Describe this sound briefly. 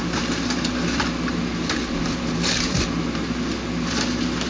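Steady low room hum.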